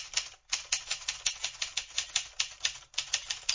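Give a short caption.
Manual typewriter typing in fast runs of key strikes, broken by short pauses.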